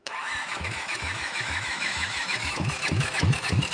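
Honda CX500 motorcycle's electric starter cranking the engine over without it catching: a rhythmic pulsing of about four to five beats a second with a starter whine above it, starting abruptly.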